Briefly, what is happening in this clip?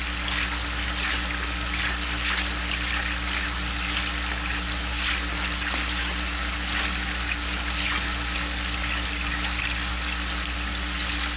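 Water in a backyard spa trickling and lapping, with light splashes as raccoons wade and drink, over a steady low hum.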